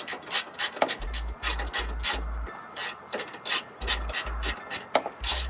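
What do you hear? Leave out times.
Small hand socket ratchet clicking in quick runs as it is swung back and forth, backing out a bolt, with a few short pauses between runs.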